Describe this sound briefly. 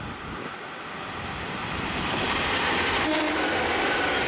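Nankai 6300 series electric commuter train running past close by, its wheels rolling and clattering on the rails.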